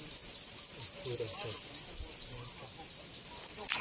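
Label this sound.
insect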